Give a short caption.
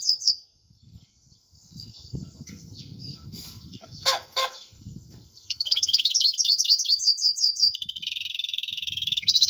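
Caged goldfinch hybrid (mule) singing.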